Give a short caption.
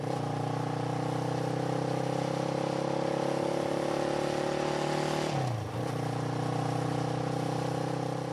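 Motor vehicle engine accelerating through the gears.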